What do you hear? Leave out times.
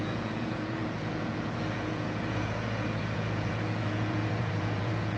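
Bobcat S250 Turbo skid steer's 3.3 L four-cylinder Kubota turbo diesel running steadily.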